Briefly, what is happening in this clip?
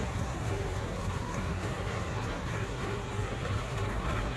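WDM-3A diesel locomotive's engine running as it hauls a long goods train past beneath, a steady low throb with rail noise.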